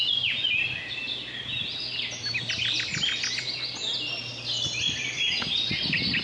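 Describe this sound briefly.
Many songbirds singing and calling at once: a dense chorus of overlapping chirps and fast trills.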